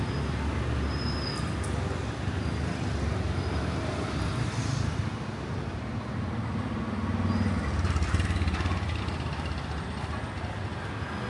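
City street traffic noise: a steady rumble of passing motor vehicles, swelling briefly about seven and a half seconds in as one passes closer.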